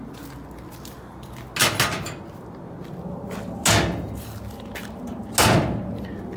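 Three sharp bangs about two seconds apart, each trailing off with a short ring.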